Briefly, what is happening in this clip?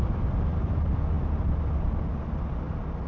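2014 Ford Mustang GT's 5.0-litre V8 running at low speed, heard from a hood-mounted camera along with wind and road noise.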